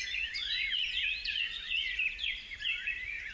Unnamed Road, Kostanjevica na Krasu, Slovenia - Birds in the forest